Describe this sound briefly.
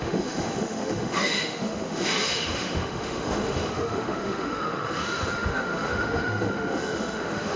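Kawasaki R68A subway train pulling out of an underground station and picking up speed as its cars run past.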